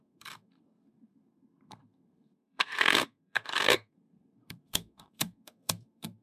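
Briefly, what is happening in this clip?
Small magnetic balls clicking sharply as they snap against one another, in irregular single clicks.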